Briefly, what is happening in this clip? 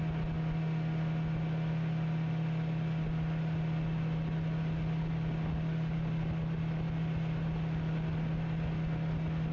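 Suzuki 9.9 hp outboard motor running at a steady speed, driving the aluminium Kazanka-1 boat along under way.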